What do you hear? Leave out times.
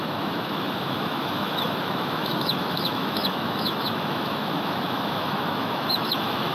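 Short, high bird chirps come scattered singly and in small clusters over a steady background hiss.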